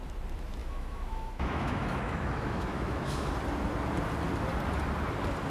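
Steady outdoor background noise, a low rumble with a hiss, that suddenly gets fuller and louder about one and a half seconds in.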